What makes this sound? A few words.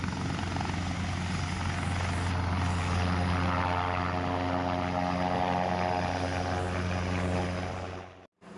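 helicopter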